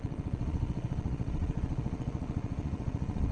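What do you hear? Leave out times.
Motor of a wooden river boat running steadily underway, with a few abrupt shifts in tone.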